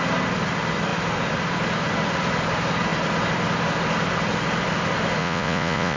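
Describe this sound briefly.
Fire engine's diesel engine running steadily at idle.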